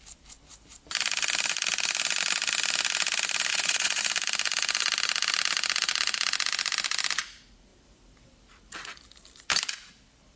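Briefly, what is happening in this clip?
The clockwork wind-up motor of a 1970s MFZ tin toy speed boat is wound with light ratchet clicks.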